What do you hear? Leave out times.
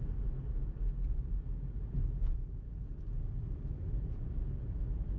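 Steady low rumble of a car's engine and tyres on the road, heard from inside the cabin while driving, with faint light ticks now and then.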